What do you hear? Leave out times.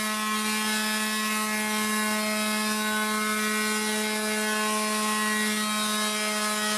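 Electric detail sander with a triangular pad running at a steady pitch, its pad rubbing over dried filler and fibreglass mesh on a wall in light surface sanding.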